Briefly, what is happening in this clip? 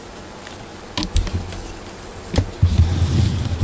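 A cat moving about on a desk right at a handheld camera, brushing against it.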